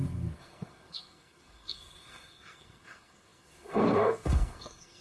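Recorded brown bear growls from Google's 3D AR brown bear, played through a phone speaker: the tail of a low growl at the start, then a louder short growl about four seconds in, followed by a second, lower one.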